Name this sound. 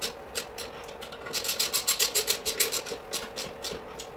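ratchet wrench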